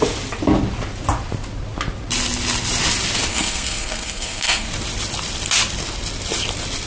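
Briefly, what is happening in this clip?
Packaging being unwrapped by hand: a clear plastic bag, a cardboard box and bubble wrap rustling and crinkling in irregular bursts, with scattered sharp crackles.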